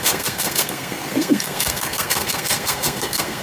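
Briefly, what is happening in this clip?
Vegetables being grated on a stainless steel box grater.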